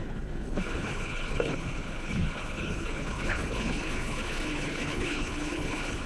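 A steady mechanical whir that starts abruptly about half a second in.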